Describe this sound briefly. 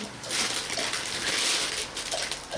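Three-week-old Rottweiler puppies squeaking and whimpering briefly a few times as they move about, over irregular shuffling and rustling.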